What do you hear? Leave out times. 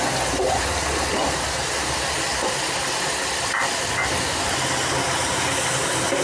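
Potato sticks deep-frying in hot oil in a wok, a steady sizzle. Now and then a metal spoon stirring them makes short clinks and knocks against the pan.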